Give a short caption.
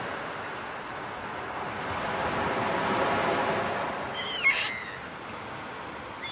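A faint rushing ambience that swells and fades.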